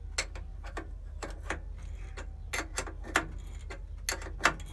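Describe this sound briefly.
Irregular sharp metallic clicks and ticks of threads being cut by hand on a Myford lathe, as the threading tool and its lever knock against the work and the machine.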